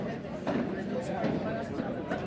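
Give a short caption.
A padel rally.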